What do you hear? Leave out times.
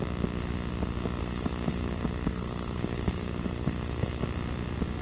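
Steady electrical hum and hiss with faint, rapid ticking.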